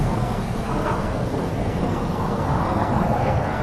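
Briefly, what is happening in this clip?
Jet fighter aircraft in flight.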